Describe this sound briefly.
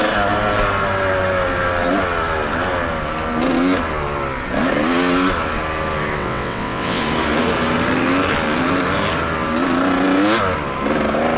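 Vintage motocross motorcycles racing on the track, engines revving up and falling back as the riders shift through the gears, several bikes overlapping.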